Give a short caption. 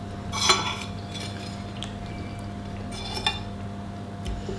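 A metal spoon clinking against a soup bowl as it scoops.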